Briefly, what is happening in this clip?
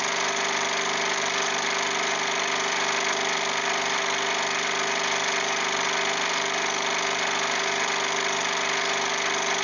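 Film projector running steadily: an even motor whir with a fast, regular clatter from the film mechanism.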